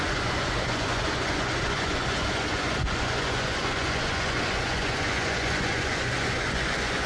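Steady rushing of a waterfall pouring over a rock ledge into a pool, with a single low thump about two and a half seconds in.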